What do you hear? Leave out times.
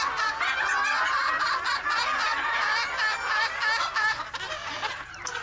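A flock of white bantam chickens clucking and calling over one another without pause, with a rooster crowing among them.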